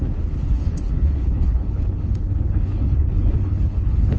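Steady low rumble inside a Chevy 1500 pickup's cab as it drives on a snow-covered street, with a few faint ticks.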